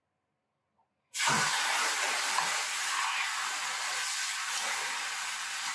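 A birria-dipped tortilla sizzling in a hot frying pan. The steady, loud frying hiss cuts in suddenly about a second in.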